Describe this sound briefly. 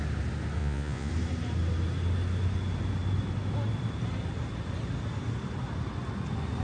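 Busy city road traffic.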